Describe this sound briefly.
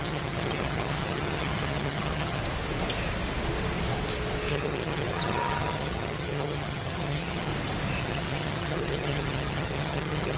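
Steady rain pattering, with a low rumble underneath.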